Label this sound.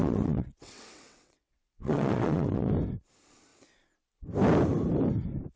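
breathing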